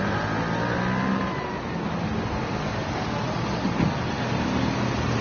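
A car passing close by, over the steady low hum of idling vehicle engines, with a short knock about four seconds in.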